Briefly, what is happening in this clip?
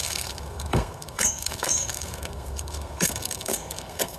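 Hand saw cutting through a dead wooden pole in quick, even strokes.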